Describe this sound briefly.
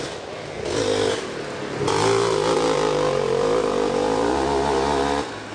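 500cc two-stroke motocross motorcycles revving as several pass in turn, engine pitch rising and falling with the throttle, with brief lulls between bikes.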